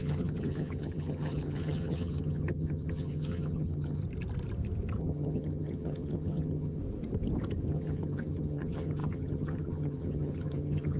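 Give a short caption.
Wind buffeting the microphone of a camera mounted on a kayak at sea, a steady low rumble, with scattered crackles and water sounds over it.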